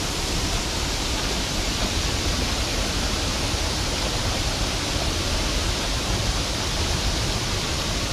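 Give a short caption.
Steady rushing of a small waterfall and stream running with little water.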